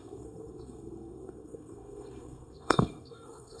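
A single sharp crack about three seconds in: a baseball bat hitting a pitched ball.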